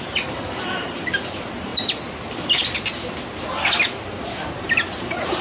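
Scattered short, high-pitched animal chirps and squeaks, a few at a time, about every second.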